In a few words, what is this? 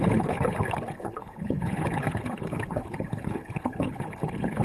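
scuba bubbles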